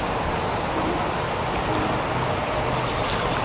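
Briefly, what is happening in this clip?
Steady outdoor background noise with a low rumble of wind on the microphone and a faint low hum.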